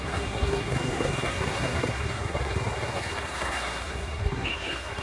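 Floodwater rushing and splashing around a vehicle driving through a flooded road, over a low rumble. A few short high beeps sound near the end, then the sound cuts off suddenly.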